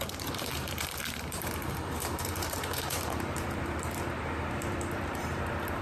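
Thin plastic wrapper of a mochi crinkling as it is handled and opened, a quick flurry of crinkles in the first half, then a steady low hum.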